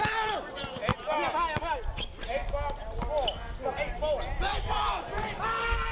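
A basketball bouncing on a hard court at intervals, amid players' shouts and calls.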